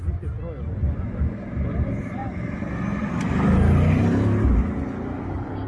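Bugatti Chiron's W16 engine accelerating away, swelling to its loudest about three and a half seconds in and then fading, over the voices of a crowd of onlookers.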